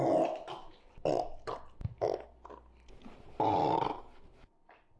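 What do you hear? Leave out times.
Shiba Inu dog burping, a string of about half a dozen separate burps.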